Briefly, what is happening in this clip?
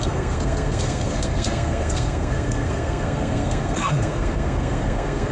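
Steady low mechanical rumble, with scattered sharp clicks and one louder knock late on from hands working among the wiring and conduit of the control box.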